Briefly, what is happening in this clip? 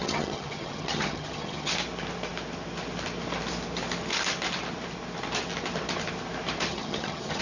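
A corgi puppy tearing and shaking a brown paper bag with her teeth: irregular crinkling and ripping of paper.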